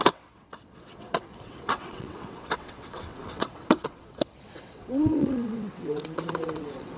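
Skateboard clacking: about a dozen sharp clacks of the tail popping and the deck slapping down on the ground as the rider tries a flip trick and the board lands without him. In the second half a person's voice gives a drawn-out exclamation that slides down and then up in pitch.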